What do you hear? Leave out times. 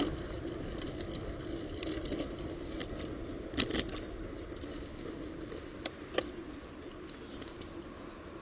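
A bicycle riding on pavement.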